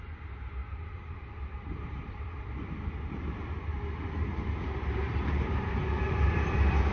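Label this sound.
freight train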